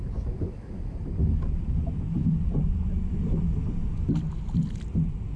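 Wind buffeting the microphone on an open bass boat: a dense low rumble that rises and falls, with a couple of light clicks about two-thirds of the way through.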